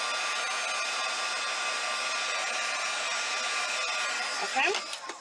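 Handheld craft embossing heat tool running with a steady whir and whine, blowing hot air to melt white embossing powder on card stock. It is switched off just before the end.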